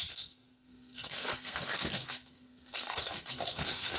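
Rustling and clicking of a cardstock envelope being handled over a desk, in two clusters of crisp short noises, with a faint steady hum underneath.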